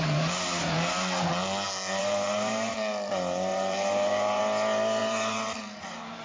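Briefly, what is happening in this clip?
Toyota Yaris rally car engines revving hard, the pitch rising and falling over and over as the cars accelerate, lift and change gear through bends. Several passes are cut together.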